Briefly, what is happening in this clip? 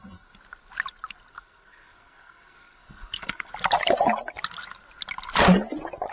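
Seawater sloshing and splashing against a waterproof action camera's housing as it bobs at the surface and goes under, with irregular sharp knocks and a few louder splashes.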